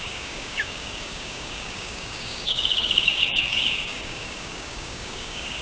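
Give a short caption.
Steady forest hiss with small birds calling.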